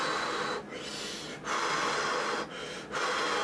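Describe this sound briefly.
A person slurping instant noodles off chopsticks.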